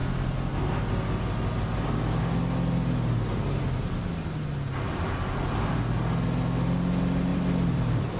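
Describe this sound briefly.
Ashok Leyland 3118 truck's diesel engine running loud.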